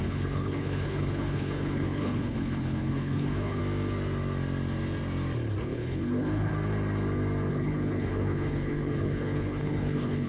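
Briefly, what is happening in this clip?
ATV engine working hard under throttle as the quad pushes through deep mud.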